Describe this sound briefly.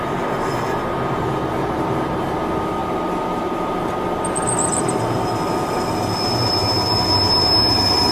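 Metal lathe turning a gap-roller ring: the spindle running while the cutting tool works the metal with a steady whine.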